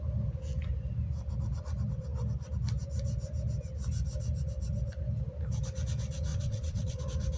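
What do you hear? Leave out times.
Pink oil pastel rubbing against the paper of a drawing book in faint, steady colouring strokes.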